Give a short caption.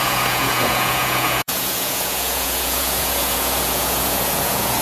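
Carpet extraction machine running steadily, a low hum under a hiss.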